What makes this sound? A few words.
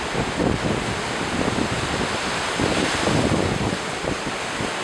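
ocean surf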